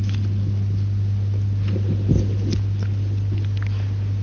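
Steady low electrical hum, with a few faint clicks and a soft knock about halfway through.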